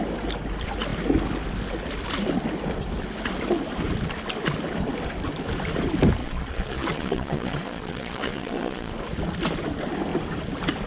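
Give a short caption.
Kayak paddle strokes: water splashing and dripping off the paddle blades in quick irregular ticks, with water lapping at the hull.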